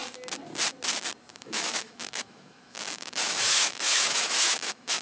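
Rubbing and scraping noise in irregular bursts, with a longer unbroken stretch of about a second and a half a little past the middle.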